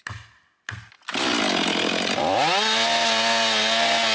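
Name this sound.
wedge and chainsaw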